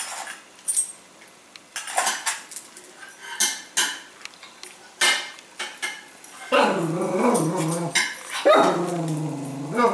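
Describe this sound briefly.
A Cavalier King Charles Spaniel at his metal food bowl: a run of sharp clicks and clinks from the stainless steel bowl and his claws on the tile.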